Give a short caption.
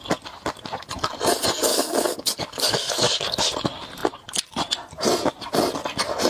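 Close-miked eating: slurping thick noodles in chili sauce and wet, open-mouthed chewing, a dense run of quick smacking clicks.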